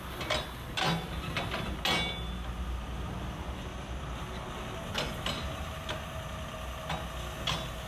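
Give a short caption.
Caterpillar 320EL tracked excavator running and moving.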